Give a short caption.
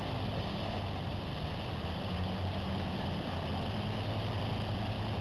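The Avro Lancaster's four Rolls-Royce Merlin V12 piston engines running on the ground with propellers turning. The loud, steady engine note shifts slightly in pitch a few times as engine speed changes.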